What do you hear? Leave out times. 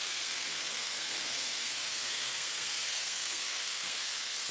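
Compressed air hissing through a DeVilbiss Finish Line gravity-feed spray gun.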